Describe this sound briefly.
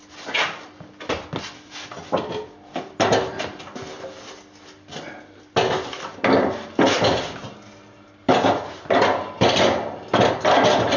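Husqvarna CTH151 lawn tractor's metal cutting deck being turned over on a concrete floor: a series of clanks, knocks and scrapes, some ringing briefly.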